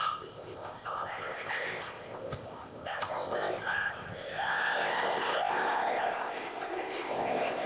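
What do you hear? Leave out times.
Many overlapping voices of spectators and players at a football pitch.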